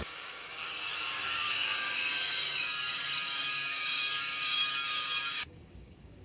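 Angle grinder with a cutting disc cutting through steel square tubing: a loud, high-pitched grinding hiss that begins just after a click, holds steady for about five seconds and stops abruptly near the end.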